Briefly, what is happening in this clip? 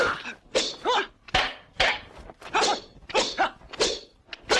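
Martial-arts fight shouts: one long yell.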